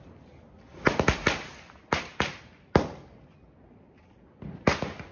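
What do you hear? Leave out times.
Firecrackers bursting on the road: more than a dozen sharp bangs at irregular intervals.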